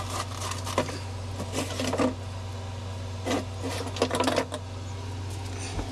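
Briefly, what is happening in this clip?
Loose steel bolts, washers and a rusted drip pan clinking, knocking and scraping as they are handled, in scattered irregular knocks over a steady low hum.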